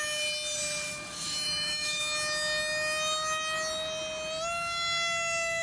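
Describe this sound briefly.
Electric motor and rear pusher propeller of a foam-board RC F-18 whining steadily in flight. The pitch sags slowly.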